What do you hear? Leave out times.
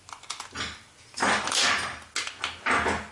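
Plastic rocker keys being pushed onto a double wall light switch: a series of sharp plastic clicks, with short scraping and rubbing sounds in between as the keys are worked into place.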